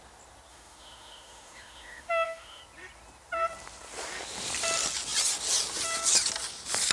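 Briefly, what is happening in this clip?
Fishing tackle being handled on the platform.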